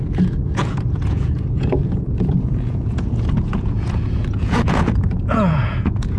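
Scattered clicks and knocks of hands handling an insulated fish bag on a plastic fishing kayak, over a steady low rumble. About five and a half seconds in, a short sound falls in pitch.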